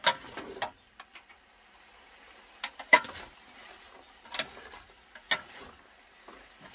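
Ladle and spatula tossing cabbage and other vegetables in an aluminium pot. The utensils knock against the pot about six times, sharpest about three seconds in, with the vegetables rustling in between.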